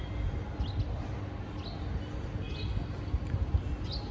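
Outdoor ambience with a steady low rumble. Over it a bird gives a short rising chirp about once a second, four times.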